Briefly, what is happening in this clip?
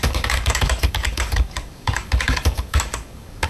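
Computer keyboard typing.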